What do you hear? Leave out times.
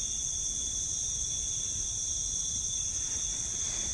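A steady, unbroken chorus of night insects, shrilling at two high pitches.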